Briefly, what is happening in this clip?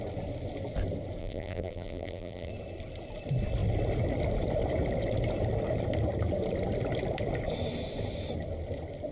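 Underwater water noise with a scuba diver's breathing through the regulator.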